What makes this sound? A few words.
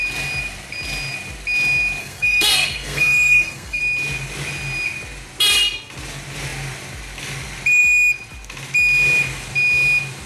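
indicator beeper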